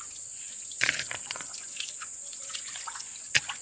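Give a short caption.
Wet mud squelching and water trickling and dripping as hands dig field snails out of a drained pond bed, with a few sharp clicks. A steady high-pitched buzz sits behind it.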